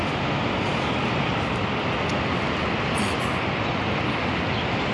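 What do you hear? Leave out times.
A steady, even roar of outdoor background noise.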